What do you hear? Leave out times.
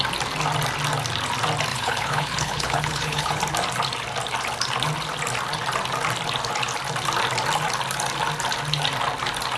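Tabletop fountain water falling from a tap spout in a thin stream into a small water-filled basin: a steady, continuous splashing trickle, with a low hum underneath.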